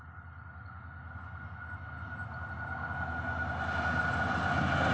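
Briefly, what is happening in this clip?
Diesel locomotive and its train approaching, the engine and wheel rumble growing steadily louder.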